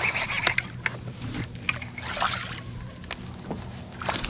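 Water splashing as a small hooked bass thrashes at the surface while it is reeled in and swung toward the boat, with scattered clicks and knocks of rod and boat handling.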